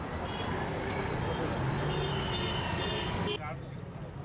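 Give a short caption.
Road traffic on a busy street, with autorickshaw and motorbike engines and voices in the background.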